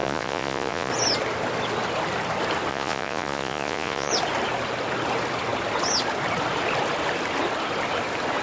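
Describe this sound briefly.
A stream flowing steadily.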